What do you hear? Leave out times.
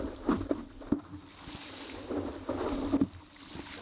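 Sea water rushing and splashing around a 12'6" downwind stand-up paddleboard as it is paddled through choppy water, coming in uneven surges.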